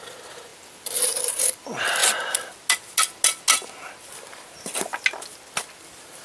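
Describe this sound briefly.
Steel brick trowel scraping mortar against brick.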